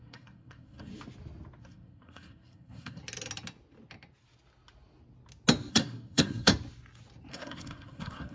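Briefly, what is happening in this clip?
Click-type torque wrench ratcheting in short, irregular runs of clicks, with knocks of tools on metal, as a sway bar link's lock nut is tightened to 65 foot-pounds.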